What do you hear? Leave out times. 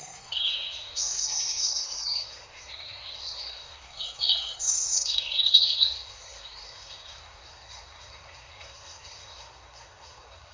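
Songbirds singing and chirping in repeated bursts of short high phrases and fast trills, with quieter gaps between, over a faint steady background hiss.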